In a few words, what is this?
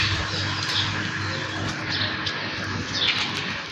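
bird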